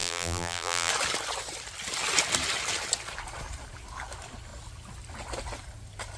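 Water trickling and sloshing, fading after about three seconds to a fainter hiss with scattered small clicks.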